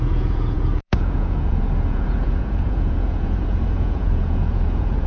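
Steady low rumble of vehicle engines and road traffic, with no distinct events; the sound cuts out for an instant about half a second in.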